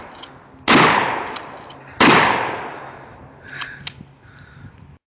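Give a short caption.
Four gunshots from a long gun.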